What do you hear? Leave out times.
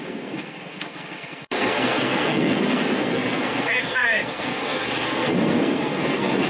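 Subaru Impreza WRX STi rally car's turbocharged flat-four engine running at low speed, heard inside the stripped cabin with mechanical rattle and clatter.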